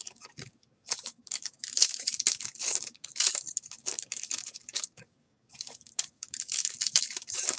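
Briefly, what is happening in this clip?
Baseball card pack wrappers being torn open and crinkled.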